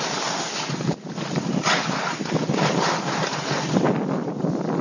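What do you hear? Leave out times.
Skis sliding and scraping over packed snow, with wind buffeting the microphone.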